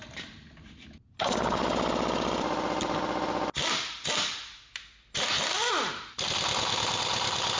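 Impact wrench hammering on wheel lug nuts that are on tight. It runs in several loud bursts with short pauses, starting about a second in.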